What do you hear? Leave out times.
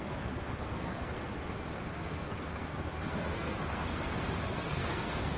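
Ocean surf breaking and washing up a sandy beach.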